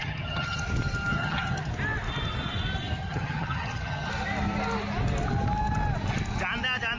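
A pack of motorcycle engines running close behind a racing bullock cart, with men shouting over them. Near the end comes a dense run of quick, high cries.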